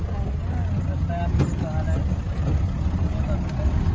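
4x4 jeep driving along a rough, rocky dirt mountain track: a steady low rumble of engine and drive noise, with faint voices under it.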